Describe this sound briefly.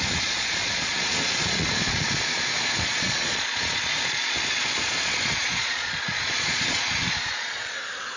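Corded electric drill spinning a small abrasive cutting disc, grinding against a steel nail in a loud, rough, steady screech.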